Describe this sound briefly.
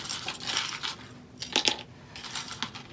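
Plastic spoon scooping goldfish crackers off a paper plate and tipping them into a plastic cup: a quick, irregular run of light clicks and scrapes, over and over.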